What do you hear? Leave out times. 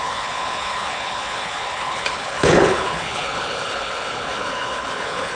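Two sudden knocks over a steady hiss with a faint high whine.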